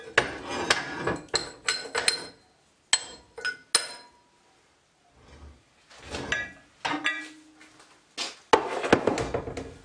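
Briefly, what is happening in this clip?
Metal parts clanking and clinking as a suspension control arm and its rubber-metal bushings are handled and set into a bench press: irregular clusters of knocks and taps, some with a brief metallic ring.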